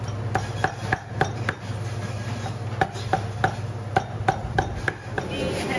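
Cleaver chopping cooked turkey meat on a thick round wooden chopping block, sharp knocks about three times a second with a brief pause partway through, stopping shortly before the end. A steady low hum runs underneath.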